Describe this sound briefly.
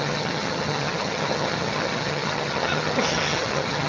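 Steady rushing of a small mountain stream tumbling over rocks.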